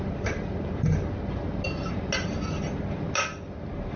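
Stainless-steel pot, metal spoon and mesh strainer clinking together about four times as the egg mixture is moved over for sieving. The loudest clink comes a little past three seconds in.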